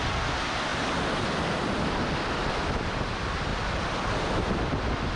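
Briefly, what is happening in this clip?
Ocean surf breaking and washing up a sandy beach in a steady wash, with wind buffeting the microphone.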